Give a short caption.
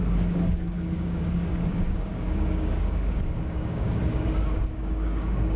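Airport apron bus driving, heard from inside its cabin.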